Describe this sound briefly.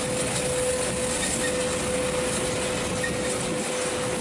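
Iveco road sweeper truck running with its brush working the cobbled street, a steady whine over the engine.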